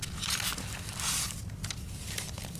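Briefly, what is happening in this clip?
Paper slips being handled and torn by hand.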